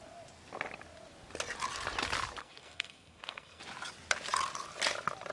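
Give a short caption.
Seeds being stirred and scooped in a plastic bowl of water with a ladle: irregular splashes, knocks and rattles, over and over.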